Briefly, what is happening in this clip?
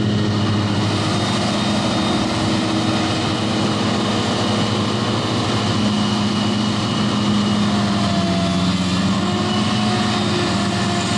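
Claas Jaguar 970 self-propelled forage harvester running at working revs while chopping rye, its engine and chopping drum giving a steady drone, together with the John Deere 6215R tractor hauling the silage trailer alongside. The pitch dips slightly late on.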